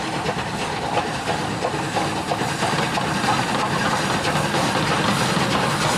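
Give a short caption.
Rebuilt Bulleid Battle of Britain class Pacific no. 34059 and its train of coaches approaching and running past.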